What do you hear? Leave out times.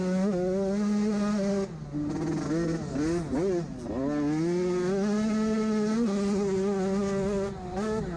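85cc two-stroke motocross bike engine racing, its note climbing and dropping again and again as the rider accelerates, shifts and rolls off the throttle, heard from the rider's helmet camera.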